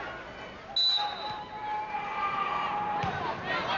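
A referee's whistle blows once, short and shrill, about a second in, the signal for the next serve, over the noise of an arena crowd. Near the end comes a single thump.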